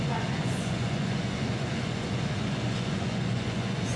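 Steady low rumble of background noise, with faint distant voices near the start.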